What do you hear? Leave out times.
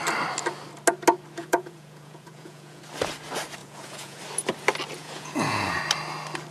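Needle-nose pliers working the metal tab of a battery cable clamp.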